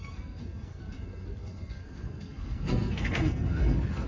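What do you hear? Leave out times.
Steam excursion train rolling along the track.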